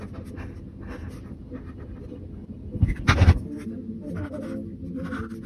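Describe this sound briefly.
Pen strokes scratching softly across paper as a drawing is inked.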